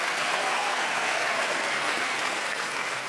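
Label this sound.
crowd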